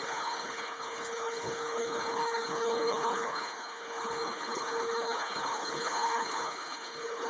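Vacuum cleaner running steadily: a constant hum over an even rushing noise.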